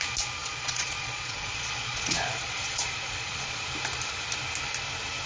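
Light scattered clicks and crinkles from hands handling paper-foil instant coffee sachets: several in quick succession at the start, one sharper click about two and a half seconds in, then a few small ones.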